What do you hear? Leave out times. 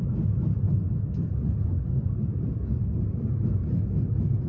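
Salzbergbahn funicular car running uphill: a steady low rumble with a few faint clicks.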